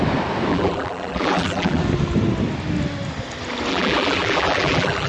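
Waves breaking and washing up the beach in surges, one near the start and a stronger one about four seconds in, with wind buffeting the microphone.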